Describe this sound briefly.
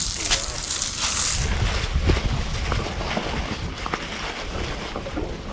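Mountain bike riding over rough ground through tall dry grass: a steady rush of tyres and grass brushing the wheels and frame over a low rumble, with a few sharp rattles of the bike over bumps.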